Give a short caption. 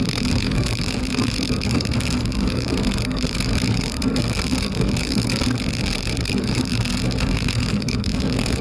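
Mountain bike rolling over a loose gravel dirt road, picked up by a camera mounted on the bike: a steady loud rumble with frequent small rattles and knocks from the tyres on stones and the shaking frame.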